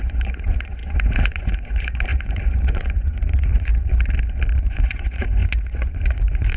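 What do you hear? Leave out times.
Mountain bike riding a bumpy dirt forest trail, heard through an action camera mounted on the bike: heavy wind rumble on the microphone with constant rattling and knocking from the bike and tyres over the ground.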